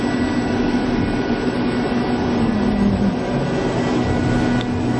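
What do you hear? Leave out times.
Hurco TMX8 CNC lathe powered up and running: a steady mechanical hum with several held tones.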